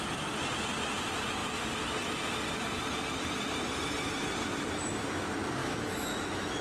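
South Western Railway Class 450 electric multiple unit passing at speed: a loud, steady rush of wheels on rail.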